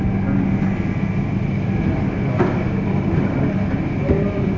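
Steady machine hum of kitchen equipment, with two short clinks of utensils against the stainless steel topping trays, about two and a half and four seconds in.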